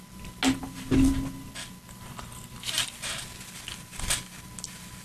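Biting and chewing into a hot-sauce-covered chicken wing close to the microphone: a few short, sharp bites and crunches, the loudest about half a second in, with quieter chewing between.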